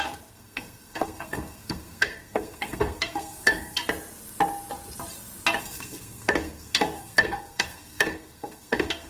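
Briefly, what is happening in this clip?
Spatula stirring cashew nuts frying in ghee in a stainless steel pan.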